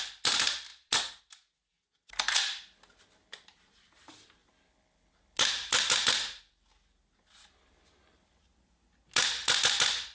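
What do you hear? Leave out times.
GHK 553 gas blowback airsoft rifle firing, each shot a sharp crack with the clack of the cycling bolt.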